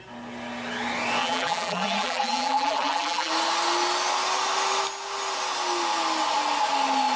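Single-speed router motor, run as a CNC spindle through a Super-PID speed controller, spinning up from rest with a rising whine over about two seconds and then running at speed. About five seconds in the sound dips briefly and the whine's pitch starts to sink slowly as the controller changes the speed.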